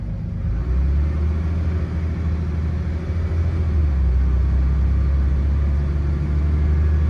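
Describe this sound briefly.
Dennis Trident double-decker bus's diesel engine and Voith automatic gearbox heard from inside the moving bus. The deep engine drone rises and drops in steps several times as the bus pulls and eases off.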